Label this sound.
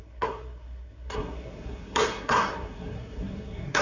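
immersion blender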